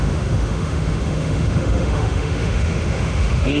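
Busy street ambience: a steady low rumble of traffic and motor scooters under background crowd chatter.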